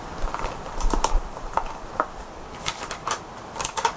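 Irregular light clicks and taps of small items being handled and put back into a bag.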